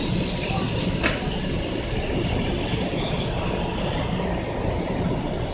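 Kintetsu limited express train standing at the platform, its equipment giving a steady hum. About a second in there is a sharp click as a sliding passenger door is opened.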